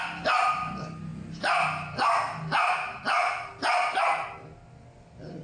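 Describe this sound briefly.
Shih Tzu barking.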